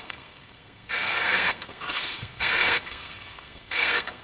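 Car radio FM tuner stepping through empty frequencies, giving several short bursts of static hiss separated by quiet, muted gaps.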